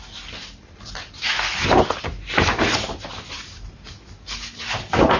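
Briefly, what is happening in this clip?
Sheets of tea- and coffee-dyed paper rustling as they are lifted, shuffled and laid down by hand, in several short bouts.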